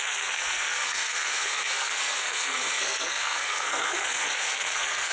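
Two whole sea bream shallow-frying in hot oil in a frying pan, a steady, even sizzle.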